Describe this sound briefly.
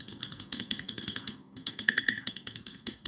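Long metal spoon stirring sugar into a stemmed glass of butterfly pea flower tea, clinking quickly and repeatedly against the glass.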